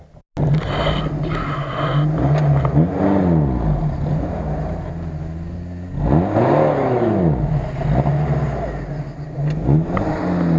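Daihatsu Feroza's engine working under load as the SUV tries to pull out of deep mud. Three times the revs climb and fall back, between stretches of steady running, after a brief cut-out in the sound near the start.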